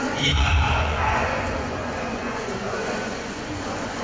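Speech: a man's voice speaks a short phrase about half a second in, with a low boom, followed by a steady low murmur of background voices.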